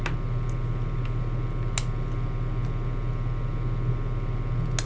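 Steady low hum of room tone with a few faint, sharp clicks, the clearest about two seconds in and near the end.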